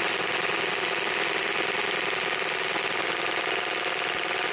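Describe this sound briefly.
Milwaukee M18 Fuel Gen 3 high-torque impact wrench (2967-20) hammering steadily on speed one in reverse on a tight nut. The nut does not break loose: speed one isn't quite enough.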